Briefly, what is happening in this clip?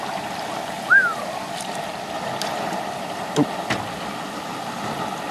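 Hot oil bubbling and hissing steadily in a propane turkey fryer as a whole fried bone-in rib roast is lifted out on its metal hook.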